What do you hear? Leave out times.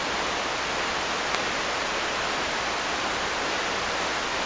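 Steady hiss from the sound system or recording feed, with a low hum underneath and nothing else.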